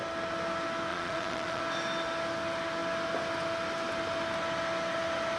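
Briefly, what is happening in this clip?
Steady hum of running machinery, with a few constant tones over an even whir.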